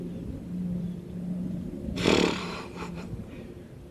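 A short, breathy vocal sound from a man, like a grunt or snort, about halfway through, over a faint steady low hum.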